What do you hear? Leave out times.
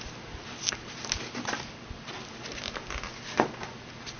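Paper pages of a LEGO instruction booklet being turned and handled, a scattered series of soft rustles and taps.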